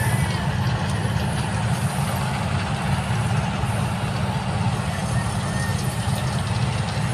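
A steady low rumble, even throughout.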